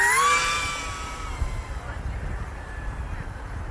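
OMP Hobby T720 glider's electric motor and propeller whining up in pitch under throttle as the plane is hand-launched. The whine fades within about a second and a half as the plane flies away, leaving a low wind rumble.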